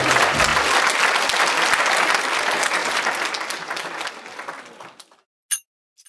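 Theatre audience applauding, the clapping fading out about four and a half seconds in.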